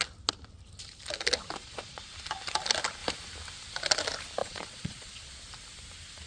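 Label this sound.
crunching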